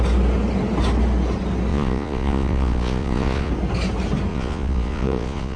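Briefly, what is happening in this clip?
Railroad passenger coaches rolling past at low speed: a steady rumble of wheels on rail with sharp, irregular clicks as the wheels cross rail joints.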